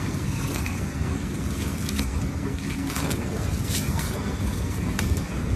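Rainstorm with wind: a steady low rumble of rain and wind on the microphone, with scattered sharp drips or splashes.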